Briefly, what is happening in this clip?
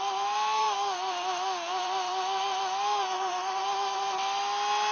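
High-speed die grinder whining as its bit grinds away the inner lip of a rubber motorcycle intake hose; the pitch sags and wavers while it cuts.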